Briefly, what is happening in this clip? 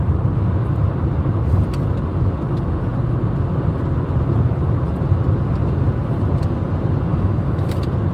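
Car driving at road speed, heard from inside the cabin.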